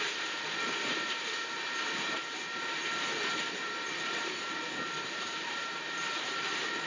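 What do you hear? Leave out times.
Open-top gondola freight cars rolling steadily past with the clickety-clack of wheels over rail joints and scattered sharp clicks.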